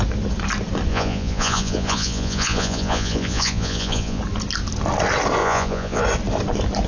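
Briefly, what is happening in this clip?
Close-miked eating: a person chewing and biting mouthfuls of rice and curry, with many sharp mouth clicks, lip smacks and crunches.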